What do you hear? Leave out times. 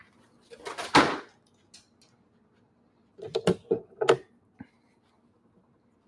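Handling noise as painting tools are gathered.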